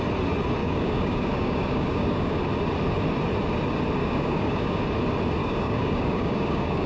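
Steady cabin noise of a TBM 900 in flight: its single Pratt & Whitney PT6A turboprop engine, propeller and rushing air make an even low rumble with faint steady high tones above it.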